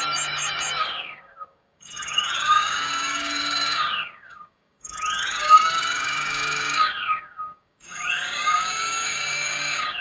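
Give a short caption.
Hexacopter brushless motors run one after another in a sequence motor test.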